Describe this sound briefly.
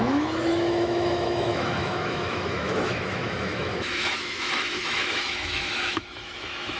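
A Ridgid wet/dry shop vacuum: a few knocks as it is handled.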